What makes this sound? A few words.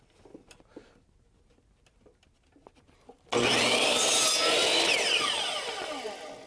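miter saw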